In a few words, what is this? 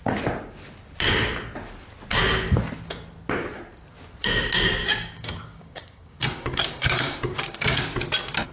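tool handling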